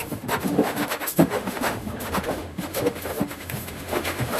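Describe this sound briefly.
Steel hand trowel scraping and slapping wet cement plaster onto a brick wall in irregular strokes and knocks.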